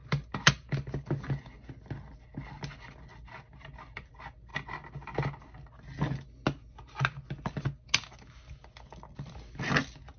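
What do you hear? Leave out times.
A hand screwdriver working screws out of a toy R2-D2's plastic leg housing, with irregular clicks, scrapes and knocks as the plastic parts are handled.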